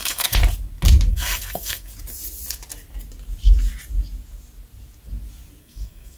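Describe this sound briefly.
Glossy photo cards being handled.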